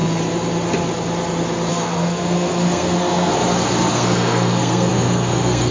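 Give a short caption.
A steady engine drone.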